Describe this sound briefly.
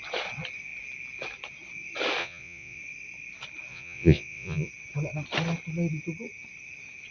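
Night insects, crickets, keeping up a steady high chirring chorus, with a few short brushing and knocking sounds of movement through grass on top.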